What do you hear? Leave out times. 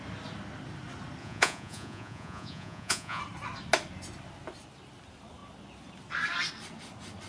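Cleaver chopping a long fish on a wooden chopping block.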